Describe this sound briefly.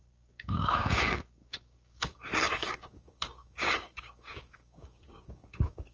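A person chewing and biting chicken up close, with many short mouth clicks and several louder, longer noisy stretches.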